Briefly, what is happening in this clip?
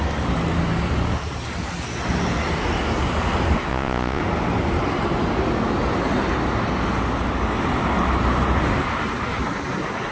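City street traffic: a continuous rumble of cars driving along a wide avenue.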